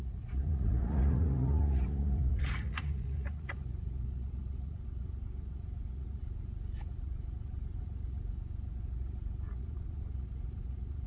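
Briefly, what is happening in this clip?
BMW 116d's 1.5-litre three-cylinder diesel engine idling, heard from inside the cabin.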